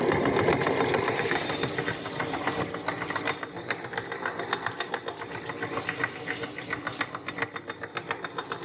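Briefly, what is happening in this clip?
Meat grinder running and crushing crunchy cookies, pushing the crumbs out through its plate: a steady mechanical hum with rapid, even rattling.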